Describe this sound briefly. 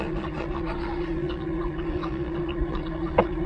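Knife slicing a tomato on a plate: faint scattered clicks and soft taps.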